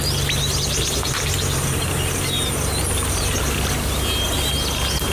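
Steady low outdoor rumble with faint birds chirping and a few soft clicks.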